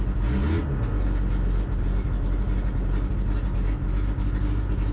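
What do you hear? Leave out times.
Nissan S30 Fairlady Z drag car's naturally aspirated L-series straight-six, heard from inside the cabin, idling roughly with two short blips.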